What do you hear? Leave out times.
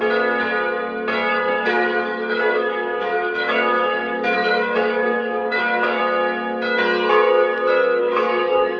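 The church's peal of three bells, cast by Ulrich & Weule of Apolda (900, 550 and 450 kg), ringing together for a service.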